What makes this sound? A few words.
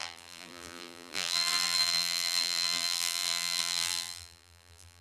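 power tool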